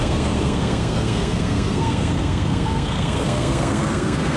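Motorcycle and road traffic running close by, under heavy wind rumble on the microphone of a moving bicycle.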